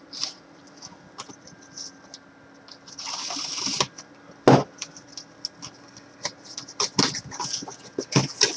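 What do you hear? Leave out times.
A cardboard case being cut open and its card boxes taken out and stacked: scraping, rustling and a string of knocks.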